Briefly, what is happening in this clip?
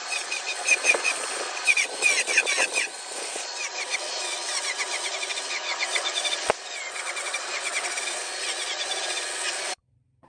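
Angle grinder fitted with a sanding disc, sanding a carved wooden panel. A steady motor whine runs under wavering high tones as the disc rubs across the wood.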